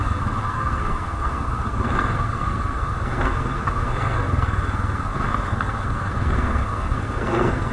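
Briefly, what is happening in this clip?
ATV engine running steadily, a low even rumble with a few short knocks scattered through.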